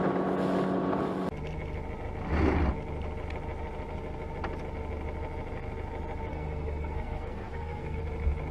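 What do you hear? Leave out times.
Boat's outboard motor running at speed with a steady tone, over wind and water rush.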